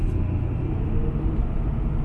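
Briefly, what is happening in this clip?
Steady low vehicle rumble that swells louder a few times.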